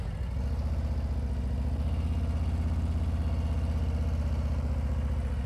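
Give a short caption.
Large touring motorcycle's V-twin engine running at low revs in first gear through a slow U-turn, the clutch slipped in the friction zone against the rear brake.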